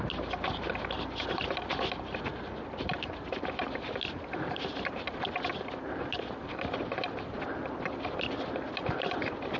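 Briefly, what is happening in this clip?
A mountain bike rattling over a bumpy grass-and-dirt cart track, picked up by an action camera mounted on the bike: constant irregular clicks and knocks over tyre noise.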